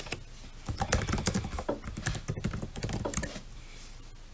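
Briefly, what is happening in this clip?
Typing on a laptop keyboard.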